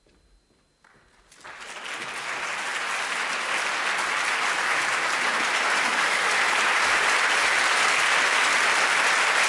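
Concert audience applauding: the clapping breaks out about one and a half seconds in after near quiet and builds over several seconds to a steady, full round of applause.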